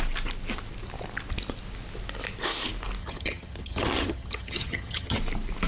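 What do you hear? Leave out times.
A person chewing a steamed dumpling, with small clicky mouth sounds throughout.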